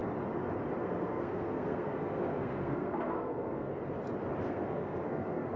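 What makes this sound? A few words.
ship machinery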